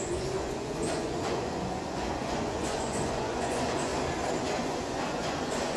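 R68 subway train pulling out and running past along the platform, its steel wheels clattering over the rail joints in a steady loud rush of rail noise.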